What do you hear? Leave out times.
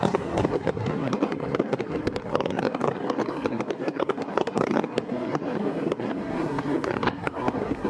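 Aerial fireworks display: a dense, unbroken barrage of shell bursts, many rapid overlapping bangs with no pause.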